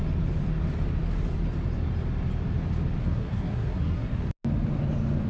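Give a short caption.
Steady engine and road noise heard from inside a moving bus.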